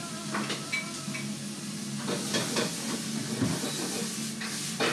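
Restaurant room noise: a steady low hum with scattered light clinks and knocks of dishes and utensils, one louder knock near the end.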